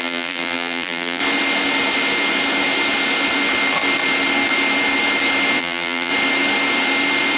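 Dust collection running: steady air rush and motor noise drawn through the router's dust-shoe hose, with a thin, steady high whine over it and a few faint ticks early on.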